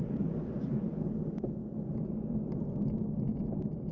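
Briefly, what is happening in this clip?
Steady low rumble of wind and road vibration on a handlebar-mounted camera while cycling along a tarmac road, with scattered faint ticks.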